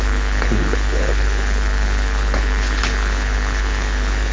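Steady electrical mains hum with a buzzy edge, picked up by the recording, with a few faint clicks in the first few seconds.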